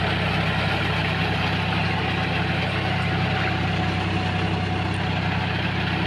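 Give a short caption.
Tractor's diesel engine running steadily as it works through a flooded paddy field, puddling the mud for rice planting.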